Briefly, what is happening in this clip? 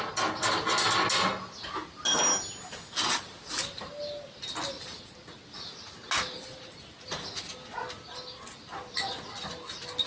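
Metal clicks, knocks and scraping of a wrench and pliers on the gas pipe fitting and injector nozzle of a gas stove's oven burner as the nozzle is changed.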